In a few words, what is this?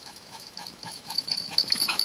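dogs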